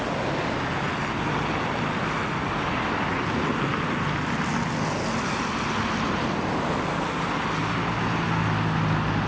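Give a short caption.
Steady city road traffic noise, cars and vans running and passing.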